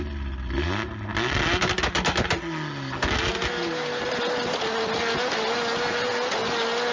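Car engine revving hard during a drift, its pitch rising and falling, with a quick run of sharp cracks around one and a half to two and a half seconds in. After that the engine is held at steady high revs under a haze of noise.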